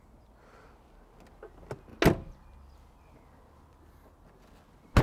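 The Range Rover's two-piece tailgate being shut: a lighter clunk about two seconds in, then a heavier slam near the end, with a few small clicks before the first clunk.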